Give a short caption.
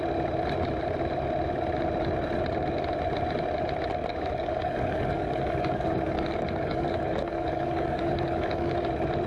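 Mini bike's small single-cylinder engine running at a steady speed while the bike is ridden, heard close up from the bike itself. Its pitch holds steady throughout.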